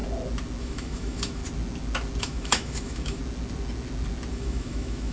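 Sparse, irregular light metallic clicks, the loudest about two and a half seconds in, as a steel pick nudges the register number wheels of a 1925 Burroughs Class 5 mechanical calculator. The wheels and carry mechanism are stiff with dried old oil and are being worked loose.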